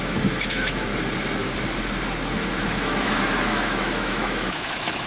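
A Land Rover 4x4's engine running as it wades through a shallow river, with water splashing around the wheels. There is a knock about half a second in, and the sound changes suddenly near the end.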